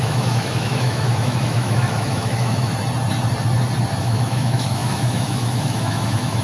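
Steady low hum of running industrial machinery over a constant rush of noise.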